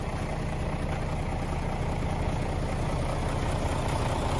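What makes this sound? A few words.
truck engine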